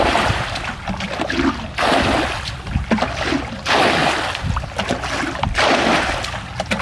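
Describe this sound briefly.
Muddy pond water being bailed out with a bucket.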